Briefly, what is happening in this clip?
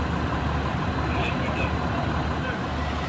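Steady low rumble of idling fire engines and other emergency vehicles.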